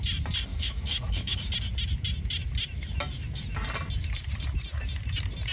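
An animal calling in rapid, evenly spaced high chirps, about five a second, weakening midway and picking up again near the end, over a steady low rumble.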